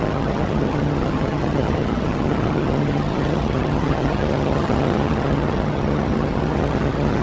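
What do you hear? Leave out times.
Sea surf breaking and washing up the beach in a steady rush, swelling to a louder hiss a few times, with wind rumbling on the microphone.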